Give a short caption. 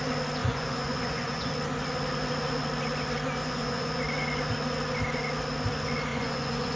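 Honey bees buzzing as they forage on corn tassels: a steady low hum.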